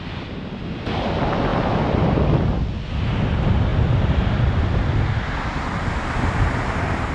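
Sea water rushing and foaming around a moving ship's bow, with wind buffeting the microphone. It steps up louder about a second in.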